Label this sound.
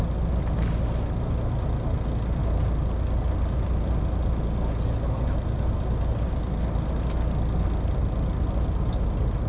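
boat engine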